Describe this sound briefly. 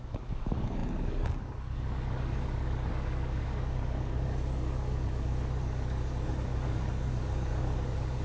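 Cessna 172's piston engine and propeller running steadily at low power, a loud even drone heard from inside the cockpit.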